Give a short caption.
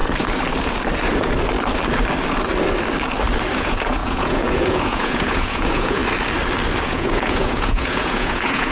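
Yeti SB150 mountain bike rolling along a dirt trail: a steady crunch of tyres over gravelly dirt, with many small clicks and rattles from the bike.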